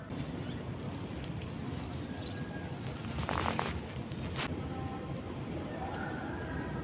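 High, steady insect trill with a faint even pulsing, which grows louder a little under half a second in. A short rustle about three and a half seconds in and a sharp click about a second later come from hands working a lure's hook out of a snakehead's mouth.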